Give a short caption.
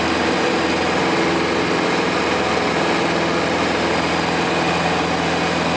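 Robin DR-400's four-cylinder piston engine and propeller at full take-off power, heard inside the cabin: a steady drone through the take-off run and lift-off.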